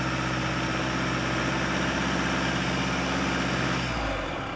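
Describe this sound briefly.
A vehicle's engine running as it moves to roll the tyres fully into textile AutoSock snow socks.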